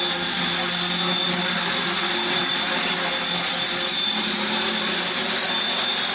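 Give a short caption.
Micro electric RC helicopter, a 1/35 scale Black Hawk model running on XK K110 flight parts, hovering with a steady high motor whine and rotor whir.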